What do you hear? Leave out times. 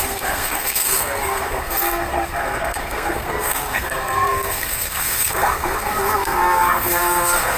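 Flying insects, flies, buzzing with a wavering pitch, with four sharp clicks.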